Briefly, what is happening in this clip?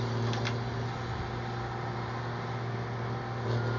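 Engine of a rail-mounted tie removal machine running steadily under load, with scattered knocks and clanks as it works old wooden railroad ties out from under the rails.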